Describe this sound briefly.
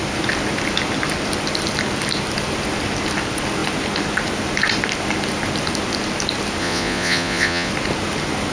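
Ragdoll cat chewing and crunching dry kibble: irregular small crunches.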